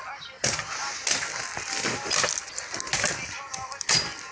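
Hatchet chopping dead wood: a series of sharp strikes, roughly one a second, with splintering and cracking of the wood between them.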